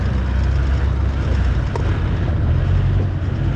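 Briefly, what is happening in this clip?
Off-road 4x4 running at low speed on a dirt track, heard from inside the vehicle: a steady, low engine and drivetrain noise with road and body noise over it.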